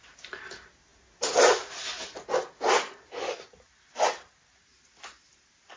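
A small palette knife scraping through wet acrylic pouring paint: a quick run of about six short scraping strokes, then a few faint ones near the end.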